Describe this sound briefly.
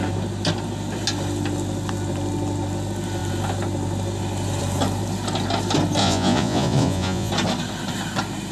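JCB 3DX backhoe loader's diesel engine running steadily under digging load, its hydraulics working the backhoe arm. The steel bucket scrapes and clanks against stony soil, with several sharp knocks.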